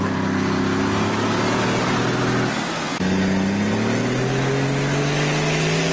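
Off-road 4x4 engine revving hard under load while pulling through mud on a tow-strap recovery, its pitch climbing steadily. It breaks off about two and a half seconds in, a second long climbing rev follows, and it eases off near the end.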